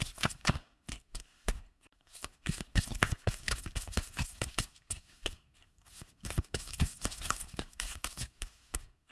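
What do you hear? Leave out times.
A deck of tarot cards being shuffled by hand: rapid papery flicks and slaps of the cards, in several bursts with short pauses between them.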